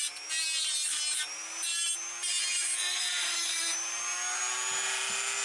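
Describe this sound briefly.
Handheld rotary tool grinding into the plastic shell of a Nerf blaster. The motor runs loudly, and its pitch sags again and again as the bit bites in under load and recovers as it eases off, with a few brief breaks.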